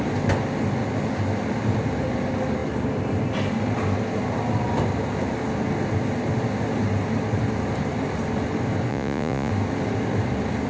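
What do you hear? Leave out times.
Steady, even ventilation noise from a commercial air-handling system, with no rhythm and no change.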